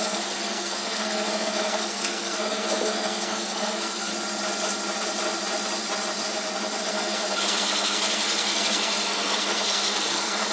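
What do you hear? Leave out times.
Small electric pellet mill running steadily under load while rabbit feed mix is fed into its hopper and pressed into pellets: a constant motor hum with a rough mechanical noise over it.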